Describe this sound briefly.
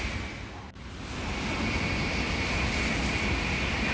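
Shinkansen bullet train passing at speed.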